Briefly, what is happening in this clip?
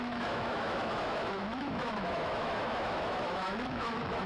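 A man's voice through podium microphones, recorded so loud that it is overloaded and buried in a constant harsh noise, with long drawn-out pitches that rise and fall.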